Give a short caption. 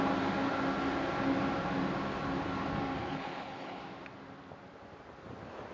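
Diesel train moving away.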